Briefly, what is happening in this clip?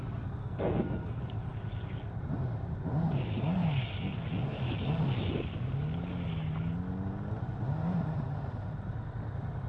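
Motorcycle engine running at low speed, its note rising and falling several times with the throttle while riding slowly over a rough, potholed surface. A few sharp thumps.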